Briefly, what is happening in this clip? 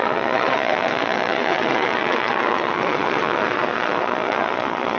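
Steady drone of a propeller aircraft's engine, holding one even pitch.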